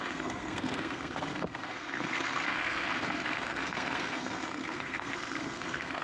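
Steady outdoor hiss with no clear source, a little stronger in the middle of the stretch, with a single sharp click about one and a half seconds in.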